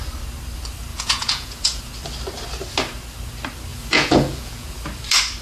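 A scattering of short sharp clicks and knocks from an iPod being unplugged from its cable and handled, the loudest about three and a half and five seconds in.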